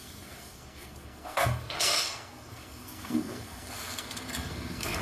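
Framed sliding glass door being slid along its track: a sharp knock, then a short rattling scrape about two seconds in, and a smaller knock a second later.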